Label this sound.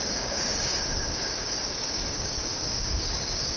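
insects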